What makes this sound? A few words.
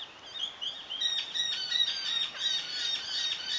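bird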